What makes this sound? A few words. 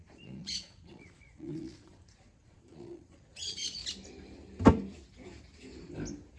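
rooster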